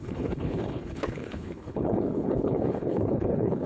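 Wind buffeting the microphone: an uneven low rumble that grows stronger about halfway through, with a single short click about a second in.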